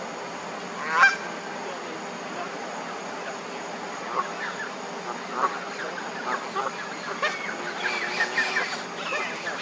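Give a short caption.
Birds calling.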